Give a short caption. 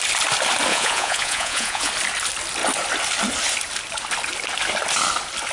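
Dogs splashing as they run into and wade through a shallow stream.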